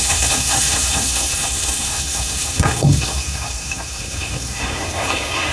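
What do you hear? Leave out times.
Antique Schoenner toy steam engine with a vertical brass boiler running.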